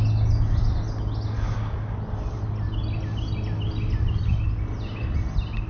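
Songbirds singing: one repeats a short, high, falling note about once a second, while others add quicker, lower chirps over it. A steady low hum runs underneath.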